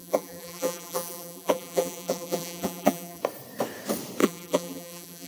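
Stylus tip tapping and stroking on an iPad's glass screen: a run of light, irregular taps, about two or three a second.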